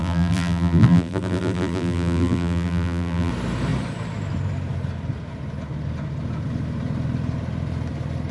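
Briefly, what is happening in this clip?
Diesel dump truck engine running as its bed tips and unloads red gravel.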